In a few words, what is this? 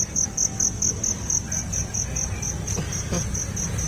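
cricket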